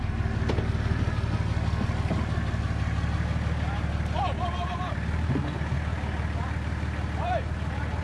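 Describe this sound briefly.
Lifted 4x4 truck's engine running steadily.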